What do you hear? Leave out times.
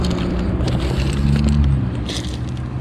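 A car engine running steadily.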